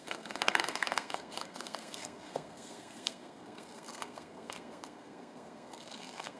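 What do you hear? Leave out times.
Knife slicing along a Chinook salmon's backbone and rib bones as the fillet is cut free: faint scraping strokes and small ticks.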